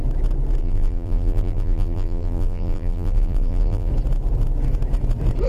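Car driving, recorded from inside the cabin on a dash cam: a steady low rumble of road and engine noise. A sudden much louder noise starts right at the end.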